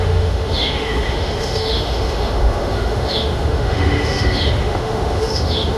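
Small birds chirping: a string of short, high, falling chirps, roughly one or two a second, over a steady low outdoor rumble and a faint hum.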